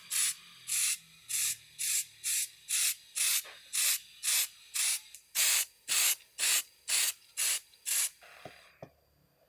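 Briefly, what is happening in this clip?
A stiff brush scrubbing small rusty steel gears and a shaft, faint scratching over a steady low hum.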